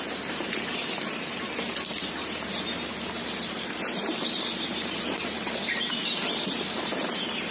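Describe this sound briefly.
Scattered taps, knocks and rustles from a caught toman (giant snakehead) thrashing in wet grass as it is gripped and unhooked, over a steady high-pitched hum.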